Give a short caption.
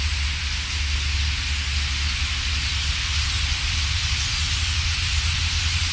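Steady, even hiss of a vast flock of common starlings, thousands of calls merged into one continuous noise, with a low rumble underneath.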